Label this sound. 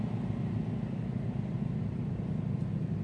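vehicle engine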